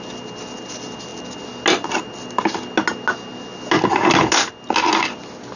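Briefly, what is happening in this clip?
Gloved hands mixing and kneading a chunky oat-and-bean sausage dough in a stainless steel bowl, with knocks, clinks and scrapes against the metal bowl in scattered bouts.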